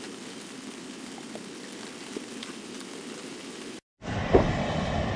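Falling snow ticking and hissing lightly on tent fabric. About three and a half seconds in, after a cut, this gives way to the louder steady hiss of a lit Primus gas stove burner, with one knock.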